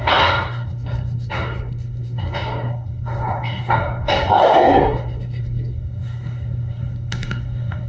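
Colored pencil scratching across paper in a series of short strokes, the loudest about half a second and four and a half seconds in, over a steady low hum.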